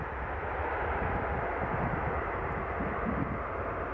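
Jet engine noise from an Airbus A380-861's four Engine Alliance GP7200 turbofans as the airliner rolls out along the runway after touchdown. It is loud and steady and swells slightly.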